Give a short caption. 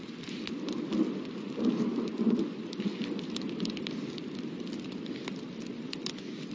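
Paper being handled close to the microphone: a low rustle with scattered sharp crackles and clicks.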